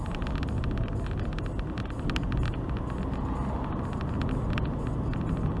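Steady low rumble of a car driving, heard from inside its cabin, with frequent small irregular clicks and rattles throughout.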